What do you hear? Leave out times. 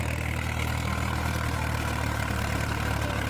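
Tractor engine running steadily with a low, even drone.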